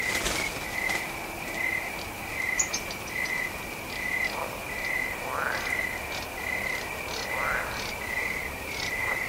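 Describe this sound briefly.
Evening chorus of frogs and crickets.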